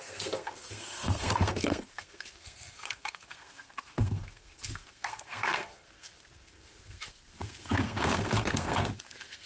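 Plastic toy guns clattering and knocking against each other and the cardboard as a hand rummages through a box of them: irregular knocks and rattles, with a longer stretch of rattling near the end.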